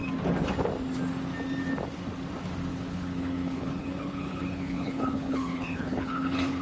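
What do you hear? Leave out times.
Heavy diesel construction machinery, an excavator working beside a dump truck, running steadily.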